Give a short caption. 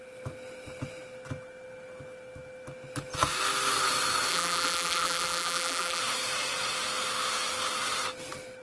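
Cordless power screwdriver running as it drives screws into a plastic RC-car chassis brace, in four spells with short pauses between.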